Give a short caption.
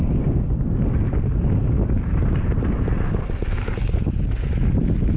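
Heavy wind buffeting on the microphone of a body-mounted camera on a mountain bike riding fast down a gravel trail, over the tyres' rumble on the gravel.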